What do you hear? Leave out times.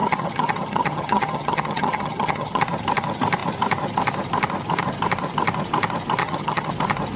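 Homemade spark-ignition petrol engine running at high speed, a fast even firing beat with mechanical clatter from its flywheel and connecting-rod linkage.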